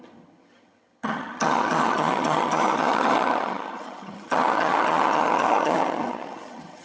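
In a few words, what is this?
hammer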